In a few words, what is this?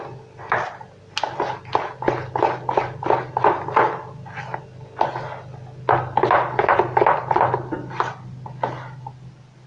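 spoon stirring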